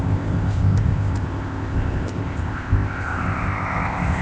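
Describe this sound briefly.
Steady traffic on a wide city avenue: cars driving past on a wet, slushy road with a continuous hiss of tyres.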